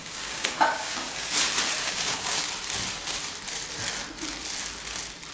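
Thin plastic carrier bag crinkling and rustling in irregular crackles as the animal inside it shifts about.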